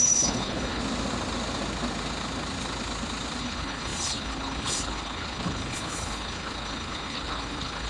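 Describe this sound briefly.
HOWO dump truck running with its tipper body raised, a steady high-pitched whine over the engine.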